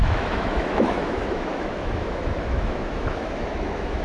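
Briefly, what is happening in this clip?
Shallow stony river running, a steady rush of water over the riffles.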